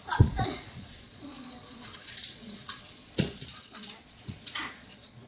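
Young children's voices, unclear and partly laughing, in a small room, with several sharp knocks and clicks; the loudest knocks come just under half a second in and about three and a half seconds in.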